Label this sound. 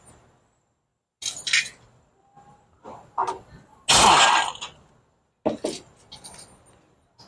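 impact wrench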